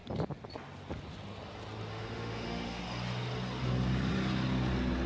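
A motor vehicle's engine running at a steady speed, growing louder as it comes close, with a further jump in loudness about three and a half seconds in. A couple of sharp knocks sound about half a second in.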